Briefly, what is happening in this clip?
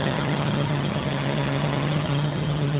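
Jeep Wrangler engine running steadily under throttle in two-wheel drive, spinning the rear wheel into the sand and mud until the vehicle is stuck.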